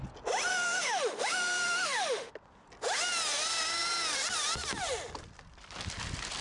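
Chainsaw run up in three bursts, its pitch rising steeply at each start and falling away as the throttle is released; the third burst is the longest, and its pitch wavers.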